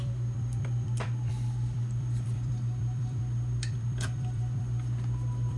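A handful of small sharp clicks and taps as a screw and screwdriver are handled at the dental scanner's power board, over a steady low hum.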